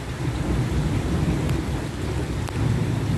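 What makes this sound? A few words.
thunder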